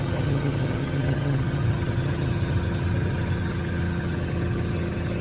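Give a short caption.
2004 Honda Accord's engine idling steadily.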